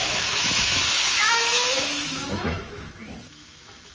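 Back bacon searing in a hot cast iron skillet, a steady sizzle that stops abruptly about two and a half seconds in.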